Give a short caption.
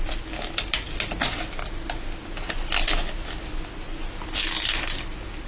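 A Lego sticker sheet crinkling and crackling as fingers handle it.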